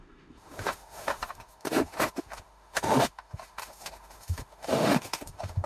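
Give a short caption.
A cardboard shipping box being opened and handled by hand: irregular knocks, taps and scrapes of cardboard and packing.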